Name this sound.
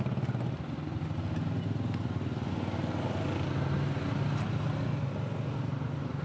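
vehicle engine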